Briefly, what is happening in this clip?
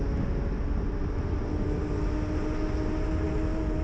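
Steady, loud low rumble of a Brompton folding bicycle being ridden, the bike-mounted GoPro picking up wind and road noise.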